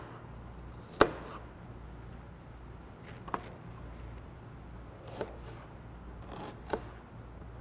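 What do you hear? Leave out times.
Knife chopping on a cutting board.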